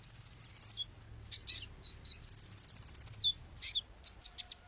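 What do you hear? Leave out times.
A male sunbird singing: long runs of rapid, high-pitched ticking trills and chirps, with short pauses between phrases.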